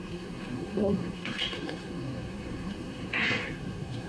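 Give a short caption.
Cooked king crab claw shell being cracked and pulled apart by hand.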